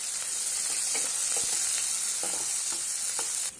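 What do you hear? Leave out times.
Chopped onions sizzling in hot oil in a pan, just added and being stirred with a perforated steel spoon that scrapes the pan several times.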